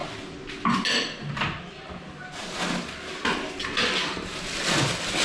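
Pots, lids and utensils knocking and clinking on a kitchen counter in short, scattered strikes, with plastic bag rustling in between, as lentils are readied for cooking dal.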